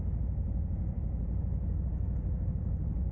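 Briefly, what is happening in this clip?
Motorcycle engine running at low speed, a steady low rumble as the bike rolls along.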